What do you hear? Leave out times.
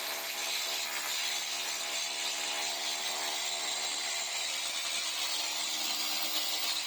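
Pneumatic needle scaler hammering continuously on a steel ship's deck to strip old paint and rust: a dense, steady buzzing rattle.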